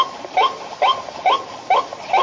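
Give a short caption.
White-breasted waterhen calling.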